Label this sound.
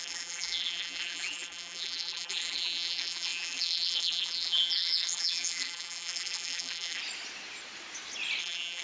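bird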